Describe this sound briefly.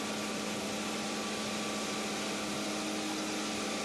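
Log loader's diesel engine running steadily at high revs, driving the hydraulic saw through a cut.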